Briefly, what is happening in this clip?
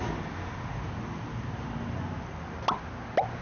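Mouth sounds of a man eating a chicken leg piece of biryani close to a lapel mic.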